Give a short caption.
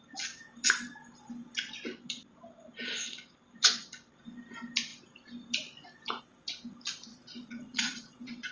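Close-up eating sounds of someone chewing shrimp wrapped in lettuce leaves: irregular wet smacks, clicks and crunches, with a faint steady hum underneath.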